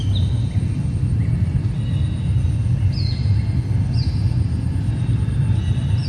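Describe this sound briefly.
Outdoor ambience.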